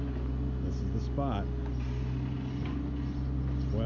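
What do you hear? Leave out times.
Steady low hum of a car engine idling.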